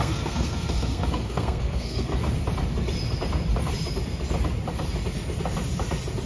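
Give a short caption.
JR Freight container train running past close by.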